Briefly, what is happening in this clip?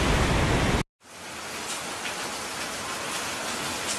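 A thunderstorm with heavy rain: a dense, steady rain hiss with a few brief louder surges.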